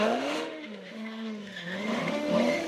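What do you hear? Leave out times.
C7 Corvette's V8 revving up and down over and over during donuts.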